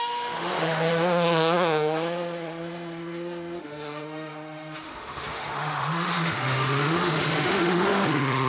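Rally cars at speed on a snow stage, engines revving hard with fast-wavering pitch as they pass. The sound changes abruptly twice as one car's pass gives way to the next.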